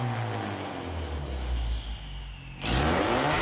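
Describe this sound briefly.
Ford Mustang 2.3 EcoBoost turbo four-cylinder through a catless downpipe and a valved Fi exhaust with the valve open: a series of sharp free revs, each rising and falling back.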